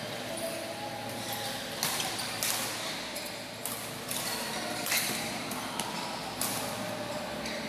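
Badminton rackets hitting a shuttlecock back and forth in a rally, a string of sharp hits about a second apart over a steady hum.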